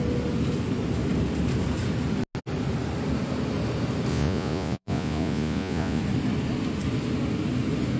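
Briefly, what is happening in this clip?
Steady rumble of a bus's engine and road noise heard from inside the passenger cabin.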